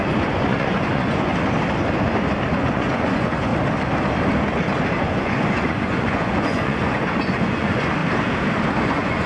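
CSX freight train rolling past on the rails, a steady rumble and clatter of wheels that neither builds nor fades.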